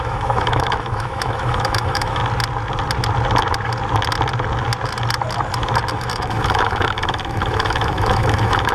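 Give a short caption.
Mountain bike riding over a loose, rocky dirt trail: steady crunch of the tyres on gravel with constant clicking and rattling from the bike, heard close up through a rider-mounted GoPro.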